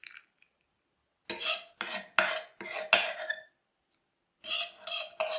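A kitchen knife chopping fresh cilantro on a wooden cutting board, each stroke a short rasping cut. A quick run of about five cuts about one and a half seconds in is followed by a pause of about a second, then about four more.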